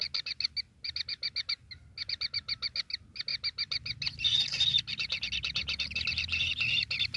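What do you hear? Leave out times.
Kingfisher nestlings begging as they are fed in their burrow nest.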